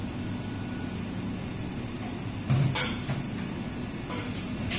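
Steady low hum of commercial kitchen equipment, with a few sharp metal clinks of utensils or pans about halfway through and again near the end.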